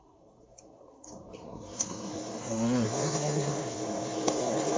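A low rumbling, vehicle-like noise swells up over the first three seconds and then holds steady. Over it come a few faint clicks and rubs as a silicone rubber sleeve is worked off a power bank.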